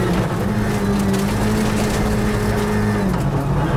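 Ford Fiesta R5 rally car's turbocharged four-cylinder engine heard from inside the cabin at high speed on gravel, holding a steady note, then dropping in pitch a little over three seconds in as the car slows. Gravel and tyre noise runs underneath.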